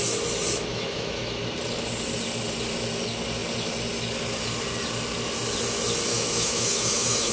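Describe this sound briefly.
Power tool grinding, a steady hissing rasp.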